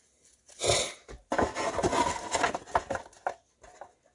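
A stack of paper trading cards being handled and put away. A short rustle comes about a second in, then a couple of seconds of dense rustling and tapping with a sharp click, and a few light taps near the end.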